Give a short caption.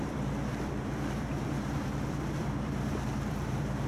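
River tour boat's engine running steadily, a low droning hum, under an even rushing hiss of wind and water.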